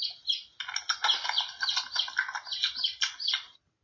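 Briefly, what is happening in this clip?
Bird chirping.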